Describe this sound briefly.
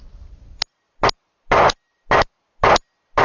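Glock 30 Gen4 .45 ACP pistol fired rapidly.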